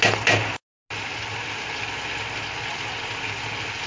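A steel ladle knocks three times against an iron kadhai. After a short break comes a steady soft bubbling hiss: grated bottle gourd simmering in milk, its water slowly cooking off into halwa.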